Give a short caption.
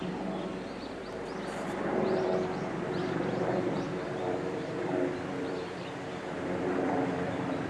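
Steady engine drone made of several steady tones, swelling and fading.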